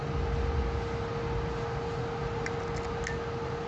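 Stretcher rolling along a street: a low rumble, strongest in the first half, over a steady hum, with two short clicks near the end.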